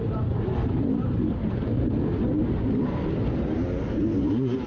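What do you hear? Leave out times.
Two-stroke hard-enduro motorcycle engine revving up and falling away again and again in quick throttle bursts while picking through rocks and logs, heard close up from the bike's onboard camera.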